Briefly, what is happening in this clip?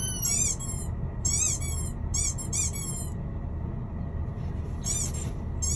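High-pitched chirping squeaks, each a quick up-and-down sweep, coming in short bursts of two to four.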